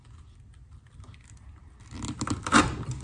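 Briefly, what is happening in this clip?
Knife blade sawing through 3/4-inch manila rope, rasping and tearing as the fibres part.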